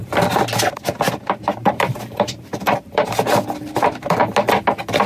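Plastic doll packaging crinkling and snapping in quick, irregular crackles as hands tug at it to free a doll that is stuck in it.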